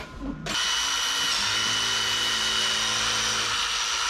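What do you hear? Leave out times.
A few light clicks and knocks.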